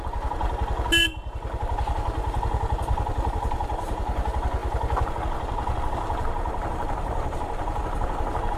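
Motorcycle engine running on the move, with a steady fast low pulsing. A short horn beep sounds about half a second in, and the sound drops out briefly just before the end.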